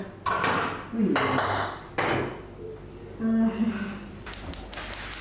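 Stiff self-adhesive decorative sheets rustling and crackling as their backing paper is peeled off and they are handled, in several rough bursts, with a quick run of sharp clicks near the end.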